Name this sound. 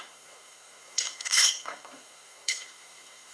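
ferro rod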